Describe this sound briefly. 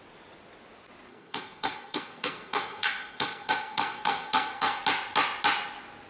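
Hammer driving a nail into a tree trunk.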